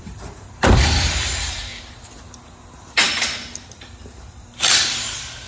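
Four sharp bangs, each ringing out and dying away over about a second in a large echoing shop; the first, about a second in, is the loudest.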